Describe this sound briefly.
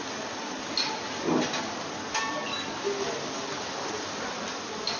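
Steel spatulas clinking and scraping on a flat-top steel teppanyaki griddle over a steady sizzle of food frying.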